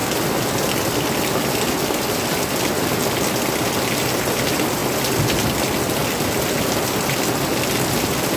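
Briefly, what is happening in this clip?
Steady rain falling: an even hiss with the fine ticks of many individual drops.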